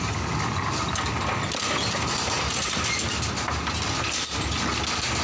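Small Schöma diesel locomotive running as it moves a string of steel tipper wagons slowly past on narrow-gauge track. Its engine makes a steady low rumble, with scattered metallic clicks and knocks from the wagons.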